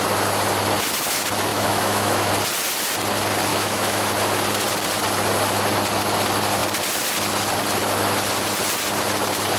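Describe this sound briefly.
Gyroplane in cruising flight: its engine and pusher propeller keep up a steady drone under a constant rushing noise of air.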